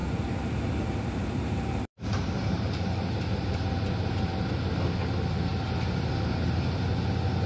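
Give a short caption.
GEK-class General Electric diesel-electric locomotive engine running with a steady low hum while it moves along the platform to couple to its carriages.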